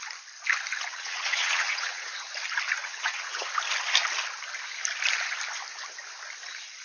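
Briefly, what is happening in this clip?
Small waves lapping at a lake shore: a faint, irregular wash of water that swells and fades, with a few soft clicks.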